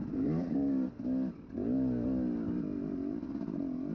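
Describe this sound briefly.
Dirt bike engine running on a trail ride.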